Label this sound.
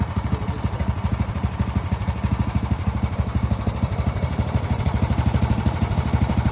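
lawn mower engine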